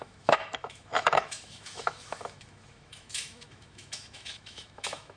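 Metal camshaft sprockets clinking and knocking as they are handled and turned against each other: a scattering of sharp clicks, the loudest about half a second in.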